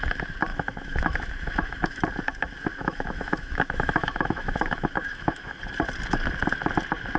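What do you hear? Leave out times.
Mountain bike rolling fast down a bumpy dirt singletrack: a steady high buzz with a dense clatter of small knocks and rattles as the bike rides over the ruts.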